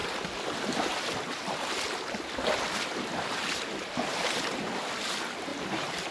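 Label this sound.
wading footsteps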